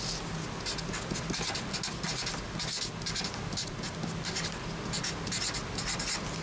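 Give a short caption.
Marker pen writing on paper: a quick run of short strokes, one per letter stroke, over a faint steady low hum.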